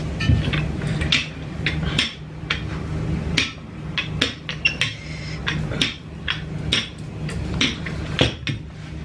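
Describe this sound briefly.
Rolling pin rolling out dough on a countertop mat.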